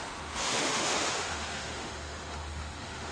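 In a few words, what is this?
lake waves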